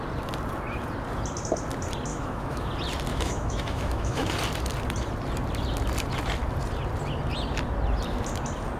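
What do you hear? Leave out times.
Hand picking small wild herbs from a garden tub: leaves rustling and stems plucked with short snapping clicks. Birds chirp briefly now and then in the background.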